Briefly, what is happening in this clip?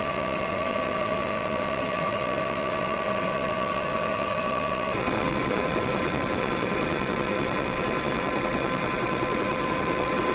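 Bell OH-58 helicopter running steadily: a constant turbine whine, with several steady tones over a rushing noise.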